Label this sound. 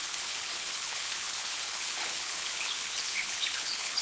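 rain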